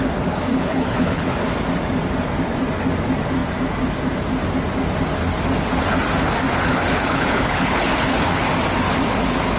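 Narrow-gauge diesel locomotive's engine running steadily with an even throb, heard close up. From about five and a half seconds in, a higher hiss joins it.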